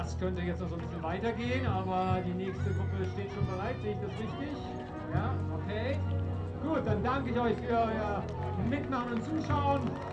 berlin, tempelhofer feld: start-/landebahn - the city, the country & me: runway
strange yoga dance instructor during the opening of formerly tempelhof airport for public
the city, the country & me: may 8, 2010
Germany, 8 May, ~16:00